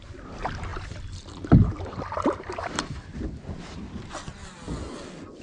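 Water lapping and trickling along a plastic sit-on-top kayak as it glides, with a hollow knock on the hull about one and a half seconds in and scattered small clicks from gear being handled.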